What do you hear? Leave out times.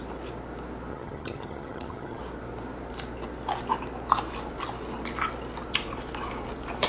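A person biting and chewing food close to the microphone: soft, irregular wet mouth clicks and smacks.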